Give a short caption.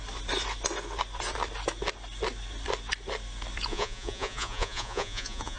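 A person eating rice noodles: wet chewing and mouth clicks throughout.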